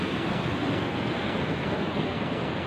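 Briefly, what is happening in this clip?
Waterfall cascading down a sloping rock face: a loud, steady rush of white water.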